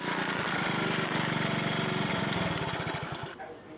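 Small Honda motor scooter engine running as the scooter rides up, with a fast, even firing beat that slows in its last second before the sound stops suddenly about three and a half seconds in.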